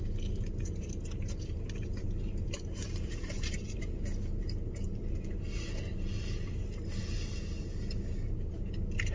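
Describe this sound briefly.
A man chewing a big mouthful of burrito, with soft wet chewing and small scattered clicks, over a steady low hum inside a car's cabin.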